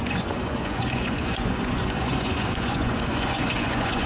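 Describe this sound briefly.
Hand-cranked metal spice mill turning and grinding spice: a steady rough grinding noise with scattered sharp clicks.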